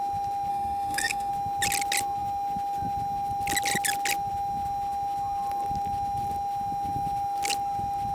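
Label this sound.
tone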